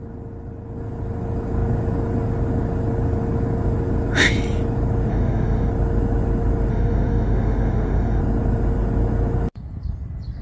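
A steady low rumble with a constant hum, growing louder about a second in. A single brief high chirp comes about four seconds in, and the sound cuts off abruptly shortly before the end.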